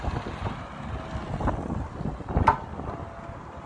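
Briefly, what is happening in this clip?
Caterpillar hydraulic excavator's diesel engine running under load as it digs soil and dumps it into a dump truck's bed, with irregular knocks and clanks from the bucket and falling dirt.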